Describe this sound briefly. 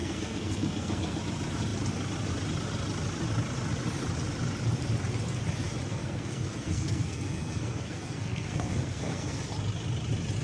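Road traffic.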